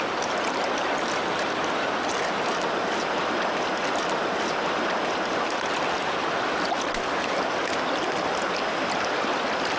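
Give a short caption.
Mountain river running over rocks: a steady rushing of water.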